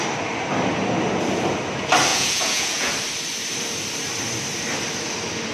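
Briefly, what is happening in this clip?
High-frequency PVC welding machine running with a steady hum.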